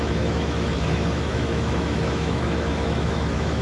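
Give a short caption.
Steady noise of an impact-of-jet test rig running: its water pump hums and the jet of water sprays and splashes inside the vane chamber, with no sudden events.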